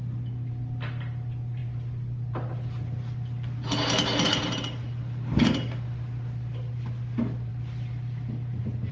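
Curtains being drawn shut, their rings scraping and rattling along the curtain rod in a loud burst about three and a half seconds in and a shorter one about two seconds later, with a few light knocks around them.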